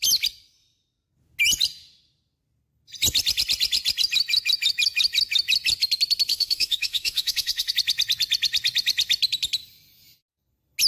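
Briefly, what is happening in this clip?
Lovebird giving the long, fast chattering trill called ngekek.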